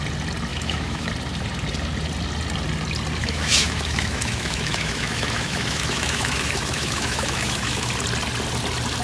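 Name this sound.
running water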